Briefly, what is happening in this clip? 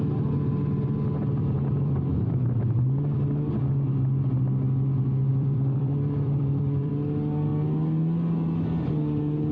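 1999 Polaris snowmobile's two-stroke engine running under way, its pitch rising and falling with the throttle.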